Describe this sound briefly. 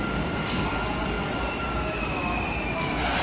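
Kintetsu 8400/8600 series eight-car electric train rolling slowly into the platform as it slows to stop, with a low rumble and thin squeals from its wheels and brakes.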